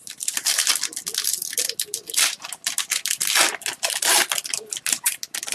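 Foil wrapper of an Upper Deck hockey card pack being torn open by hand: a run of crinkling and sharp ripping crackles, loudest around three and a half to four and a half seconds in.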